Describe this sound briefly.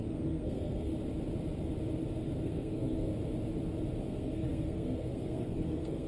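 Cabin noise of a Boeing 747-400 taxiing, its General Electric CF6-80C2 turbofans at low taxi power: a steady low rumble with a faint steady hum, no change in level.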